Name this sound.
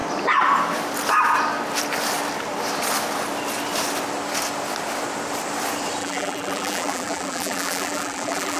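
dog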